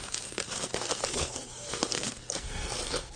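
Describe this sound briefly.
Plastic cling wrap crinkling as it is peeled by hand off a ball of pie dough: a run of irregular crackles.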